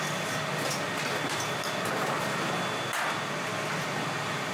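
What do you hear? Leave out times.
Restaurant kitchen at work: a steady machine hum with scattered sharp clicks and knocks of utensils and cookware.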